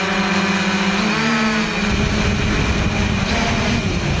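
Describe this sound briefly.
DJI Flame Wheel F550 hexacopter's brushless motors and propellers whining steadily, heard from a camera on the craft itself, the pitch drifting up and down as the throttle changes.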